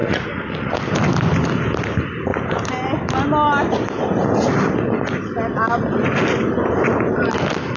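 Women's voices calling out and chattering in short bursts, over a steady outdoor background. Many sharp clicks and pops are scattered throughout.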